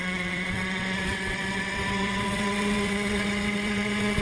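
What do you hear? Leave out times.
Club 100 TKM 115cc two-stroke kart engine heard onboard, held at high revs at a steady pitch.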